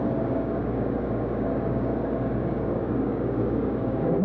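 Walk-in freezer's refrigeration unit running: a steady hum with several steady tones over an even rush of fan noise.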